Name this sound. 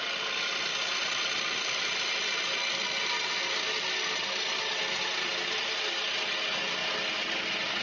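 reciprocating saw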